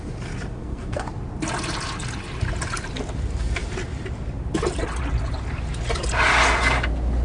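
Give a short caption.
Water poured from a plastic bottle into a water jug in several separate pours.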